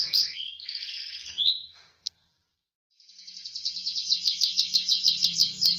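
Domestic canary singing: fast runs of repeated chirps and a buzzy rolled note, then a break of about a second of silence, then a long, very fast trill of quickly repeated falling notes that grows louder.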